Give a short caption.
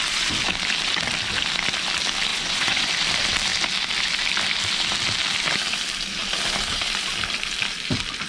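Skin-on sea bream fillets sizzling in hot oil in a frying pan, a dense steady crackle.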